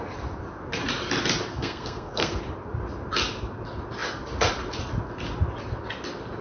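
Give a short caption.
Irregular small clicks and rustling as die-cast Hot Wheels toy cars are handled and set down on a whiteboard.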